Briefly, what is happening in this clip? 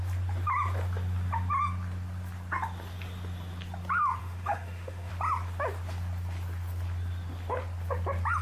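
Puppies yipping and whimpering at their food bowls, many short high cries in quick runs throughout.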